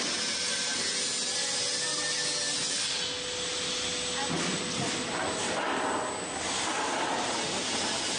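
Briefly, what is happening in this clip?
Stainless electromagnetic drum roaster running with a steady hiss and faint hum.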